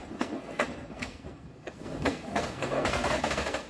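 Lexus GX470 SUV driven hard up a steep, rutted dirt climb: a run of sharp knocks and clacks about two or three a second, building into a dense rush of spinning tyres and flying dirt in the last second and a half.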